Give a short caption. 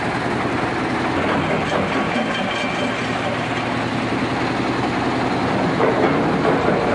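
Jaw stone crusher plant running: a steady machine drone with a fast, even pulse.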